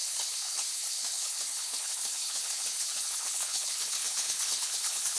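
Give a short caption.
Stuart Models model beam engine starting up on steam.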